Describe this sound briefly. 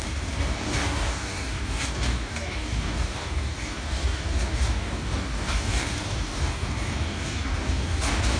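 Autorack freight cars of a long train rolling past: a steady low rumble with scattered wheel clicks.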